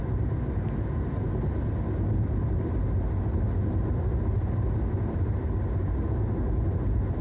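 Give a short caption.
Steady low rumble of tyres and wind heard inside a car's cabin cruising at highway speed.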